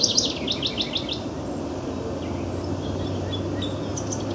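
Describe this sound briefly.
House wren singing.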